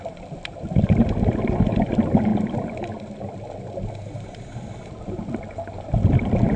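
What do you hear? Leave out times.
Muffled underwater sound through a camera housing.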